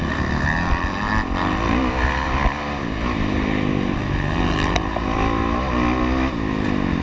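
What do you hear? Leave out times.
Motocross bike engine racing, heard close up from on board. It revs up and down again and again, with sharp knocks now and then.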